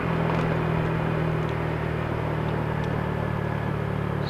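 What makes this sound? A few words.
scooter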